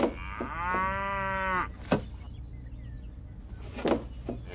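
Cattle mooing, a recorded cow sound laid over toy cows: a short higher call at the start, then one long moo about half a second in and another beginning near the end. A couple of sharp clicks fall between the moos.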